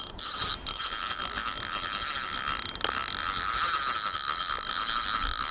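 Fixed-spool spinning reel's mechanism running in a fast, continuous ratcheting whirr, which starts with a couple of sharp clicks just after the beginning.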